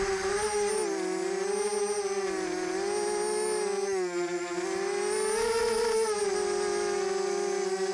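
FPV quadcopter's electric motors and propellers whining loudly at the onboard microphone. The pitch dips and rises several times with the throttle, then holds steady near the end.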